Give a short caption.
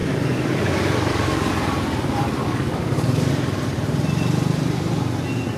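Outdoor background.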